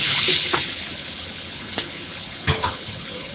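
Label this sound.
frying food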